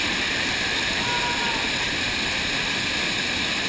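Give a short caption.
Steady rush of a canyon river's white water churning over rocks.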